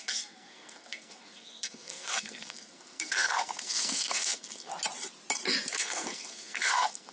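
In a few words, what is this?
cooking utensils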